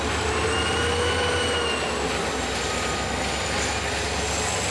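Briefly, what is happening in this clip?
Freight train rolling slowly past: steel wheels on rail with wavering squeals that slide up and down in pitch, over the low throb of a BNSF diesel locomotive's engine.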